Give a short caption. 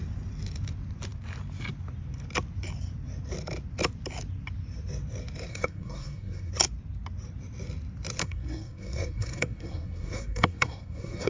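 Fixed-blade knife shaving curls down a stick of resinous pine fatwood for fire tinder: a series of short, sharp scraping strokes at irregular intervals.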